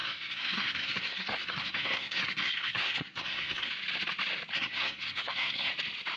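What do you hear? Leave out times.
Tent fabric rustling and crackling as it is crammed by hand into its stuff sack: a continuous crinkly rustle scattered with small crackles.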